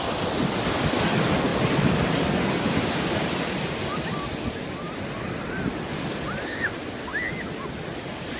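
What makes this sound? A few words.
ocean surf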